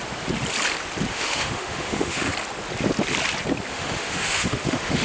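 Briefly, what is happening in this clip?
Wind buffeting the camera microphone in uneven low rumbles, over the steady hiss of a running river.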